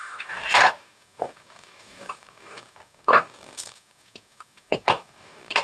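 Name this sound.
circular saw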